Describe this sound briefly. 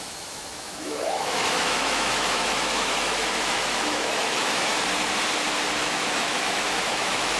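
Automatic rollover car wash gantry running over a car.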